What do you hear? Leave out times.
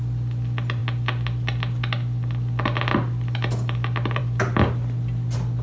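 Wurlitzer 850 Peacock jukebox idling with no record playing: a steady low electrical hum under a run of irregular mechanical clicks and ticks.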